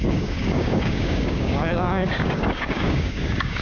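Mountain bike descending a rough dirt and rock trail: wind rushing over the rider-mounted camera's microphone together with tyre and rattle noise from the bike. The rider's voice is heard briefly, about two seconds in.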